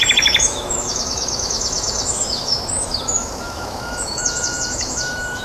Weeley, Essex, UK - Nightingale with Clay Pigeon Shoot
Recorded with Olympus LS-10